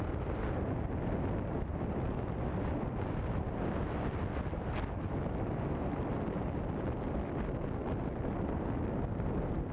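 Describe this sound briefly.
Wind rushing over the microphone of a jet ski cruising steadily along a river, with a Kawasaki personal watercraft's engine running underneath.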